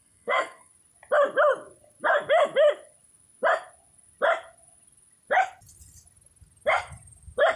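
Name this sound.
animal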